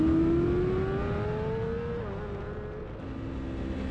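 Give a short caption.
BMW S1000RR race bike's inline-four engine heard from onboard at racing speed, with wind rush. The revs climb in steps through upshifts under throttle and fall away under braking, several times over.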